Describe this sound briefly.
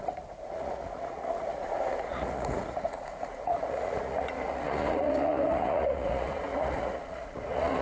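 Lada Niva 4x4 engine revving under load.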